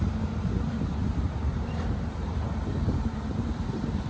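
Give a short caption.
Diesel engine of heavy earth-moving equipment running steadily with a low rumble, and a few sharp knocks along the way.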